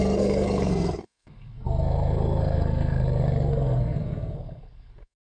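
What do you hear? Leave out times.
Two long, deep roars from a big cat.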